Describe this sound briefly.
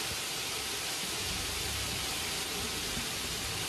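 Chayote and pork sizzling and simmering in a wok: a steady hiss.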